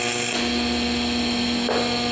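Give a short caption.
TIG welding arc on a steel exhaust flange at about 120 amps.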